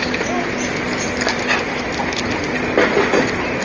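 A few short, faint dog barks, one at the start and two close together about three seconds in.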